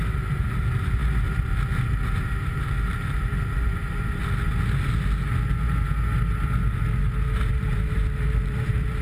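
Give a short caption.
Snowmobile engine running steadily at speed on a trail, its pitch drifting only slightly up and down, with a heavy low rumble of wind on the microphone.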